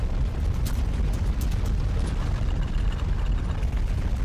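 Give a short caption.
Deep, steady earthquake rumble with scattered crackles and rattles.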